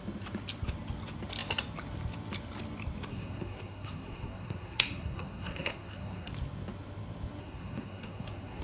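Close-up eating sounds of a boiled egg being bitten and chewed: soft mouth clicks and smacks, with a sharper click about five seconds in, over a low steady hum.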